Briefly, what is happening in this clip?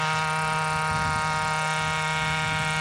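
Radio-controlled scale Huey model helicopter's engine and rotor running steadily at a constant pitch while it hovers.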